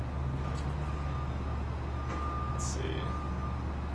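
Steady low background rumble with a faint thin tone coming and going, and a short vocal sound about three seconds in.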